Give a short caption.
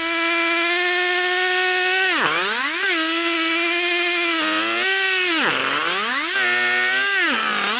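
Husqvarna chainsaw running at high revs, bucking a birch log.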